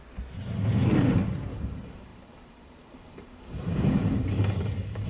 Sound effects > Objects / House appliances
opening and closing sound of a desk drawer
close, opening, desk, open, furniture, cabinet, sliding, drawer, kitchen